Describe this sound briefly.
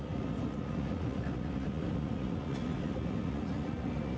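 Steady cabin noise inside an Airbus A320-family airliner during the climb after takeoff: a constant rush of engine and airflow noise with a steady hum from the jet engines.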